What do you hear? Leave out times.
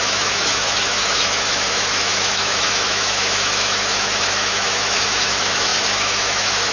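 Steady low hiss with a faint low hum underneath and no distinct events: room tone or the recording's noise floor.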